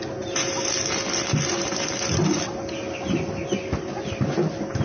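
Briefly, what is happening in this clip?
Stick arc welding.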